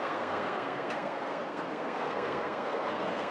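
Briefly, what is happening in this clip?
Autorack freight cars rolling steadily past, a continuous rumble of steel wheels on rail with faint repeated clicks as the wheels cross the rail joints.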